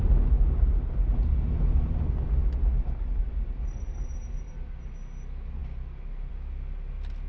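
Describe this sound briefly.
Jeep driving on a gravel dirt road: a steady low engine and tyre rumble.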